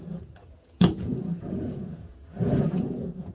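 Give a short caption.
A small hand roller run back and forth over 2 mm cork sheet, pressing it down onto contact cement on a plywood base.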